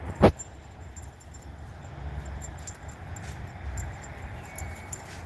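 Two sharp knocks in quick succession, about a third of a second apart, just after the start, over a low steady rumble with a few faint ticks.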